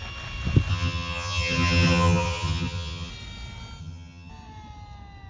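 Electric RC model airplane flying past: a high whine with many overtones that slides down in pitch as it passes, loudest about two seconds in, then fading away. Low buffeting on the microphone while it passes.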